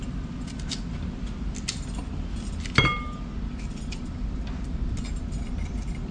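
Knife cutting pieces off a golden apple (June plum) held over a ceramic bowl: light scattered clicks and taps, with one sharp clink that rings briefly about two and a half seconds in. A steady low rumble runs underneath.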